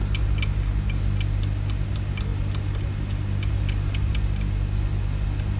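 Small metal blade scraping the solder mask off a trace on an iPhone 7 logic board, heard as a run of small sharp ticks a few times a second, unevenly spaced, over a steady low hum. The trace is being bared so that a jumper wire can be soldered on to restore the home button connection.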